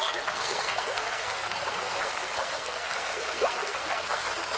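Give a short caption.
Steady rushing noise of running water. Faint high bird chirps come through it in three brief clusters.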